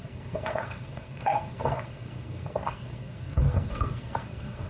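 A few gulps of iced coffee drunk from a bottle, then the bottle set down on a table with a thump about three and a half seconds in.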